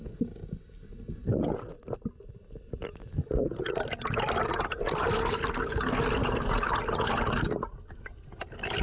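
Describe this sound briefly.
Underwater sound picked up by a diver's camera: a low water rumble with scattered sharp clicks and knocks.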